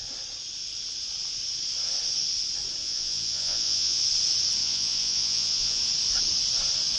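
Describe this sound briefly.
A steady, high-pitched insect drone.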